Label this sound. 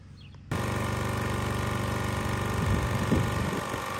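lawn mower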